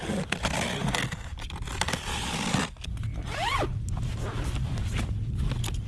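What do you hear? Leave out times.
A cardboard carton being cut open with a knife and unpacked: the blade scraping and slicing through packing tape and cardboard, with cardboard rustling and tape tearing.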